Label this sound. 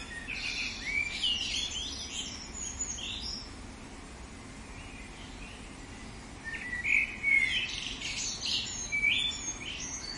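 bird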